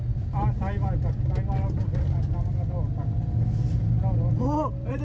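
Steady low rumble of a vehicle's engine and road noise inside the cabin while driving, with brief snatches of voices over it.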